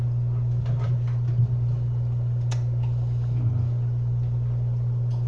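Steady low hum, with a few faint ticks over it, one about one and a half seconds in and one about two and a half seconds in.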